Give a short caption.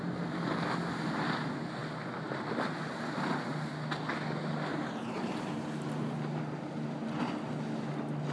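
A Navy boat's engine droning steadily in a low hum, with wind buffeting the microphone.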